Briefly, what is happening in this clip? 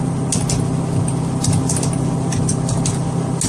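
Typing on a computer keyboard.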